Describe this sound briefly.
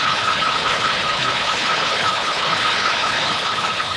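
F/A-18 Hornet jet engines running at taxi power: a steady rushing jet noise with a fixed whine.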